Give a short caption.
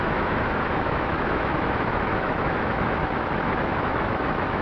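FPV aircraft's motor and propeller heard from its onboard camera: a steady loud rush of wind and prop noise with a faint steady whine.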